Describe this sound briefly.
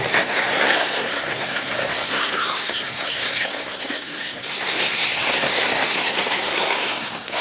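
Garden hose spraying water onto soil in planting sacks, a hiss that swells and fades as the spray moves, with crackling of dry palm fronds being stepped on.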